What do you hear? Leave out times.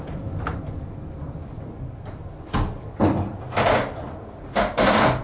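1915 Ringhoffer tramcar heard from inside, its low running rumble slowly fading as it slows.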